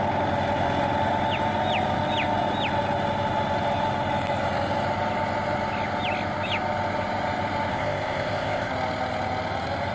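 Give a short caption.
Massey Ferguson 385 tractor's four-cylinder diesel engine running steadily under load while pulling a tine cultivator through dry soil, slowly fading as it moves away.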